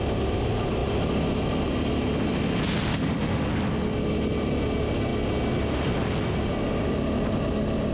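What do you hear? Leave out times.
CFMOTO X8 ATV's V-twin engine running steadily.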